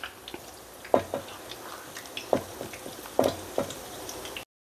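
Batter-coated cauliflower florets frying in shallow oil: a low sizzle with about five sharp pops and spits of oil as more florets are laid into the pan. The sound cuts off abruptly shortly before the end.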